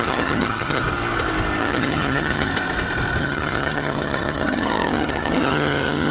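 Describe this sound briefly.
Honda CR125's single-cylinder two-stroke engine heard from the rider's helmet, revving up and dropping back several times with gear changes and throttle, held to gentle riding because its clutch is burnt.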